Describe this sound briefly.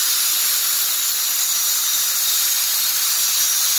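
Horizontal band sawmill running.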